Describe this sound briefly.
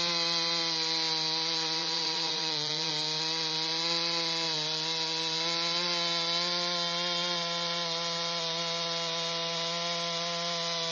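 Stihl MS 400 C two-stroke chainsaw running at high revs while cutting through logs, a new saw in its break-in period.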